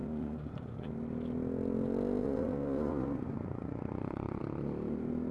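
Single-cylinder scooter engine of a bored-up Yamaha NMAX under way, with the revs climbing over a second or so, easing off about three seconds in, then climbing again and holding steady. Wind and road noise run underneath.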